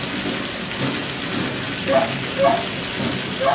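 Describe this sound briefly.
Chicken adobo frying in a wok over a lit burner, a steady sizzling hiss.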